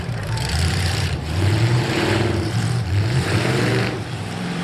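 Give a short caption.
V8 demolition derby cars' engines revving up and falling back repeatedly, with a few sharp bangs scattered through.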